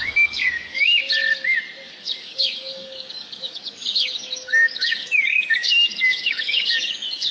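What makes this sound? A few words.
songbird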